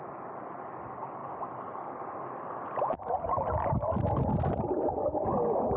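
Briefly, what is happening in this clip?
Water gurgling and sloshing around a small action camera at or under the surface during a wild swim, muffled.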